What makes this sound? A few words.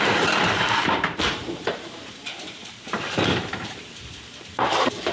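baking pan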